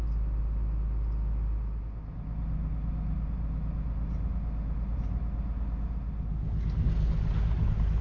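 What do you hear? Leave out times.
A trawler yacht's diesel engine running steadily, a low drone heard on board.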